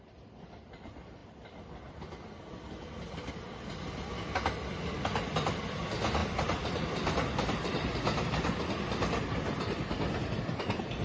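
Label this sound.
train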